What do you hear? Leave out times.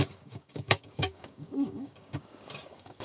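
Intermittent scraping, rubbing and light clicking as a thin metal heater mounting plate is handled and shifted on vinyl flooring and traced around with a marker pen. The sounds come in uneven bursts.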